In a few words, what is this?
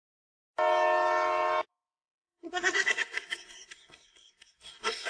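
train horn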